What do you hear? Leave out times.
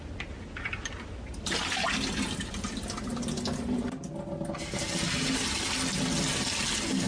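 Kitchen faucet running into a stainless steel sink as seeds in a green plastic sprouting tray are rinsed and the water drains through the tray. The tap runs in three spells.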